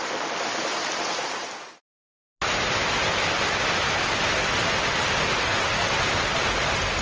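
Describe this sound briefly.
Water pouring down a stone garden cascade into a pool, a steady rushing.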